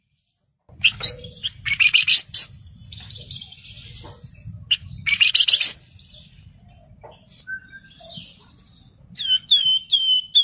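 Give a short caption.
Javan fulvetta (wergan Jawa, flamboyan) singing in separate bursts. Some bursts are runs of four or five quick, high, down-slurred whistled notes, and there are pauses between bursts.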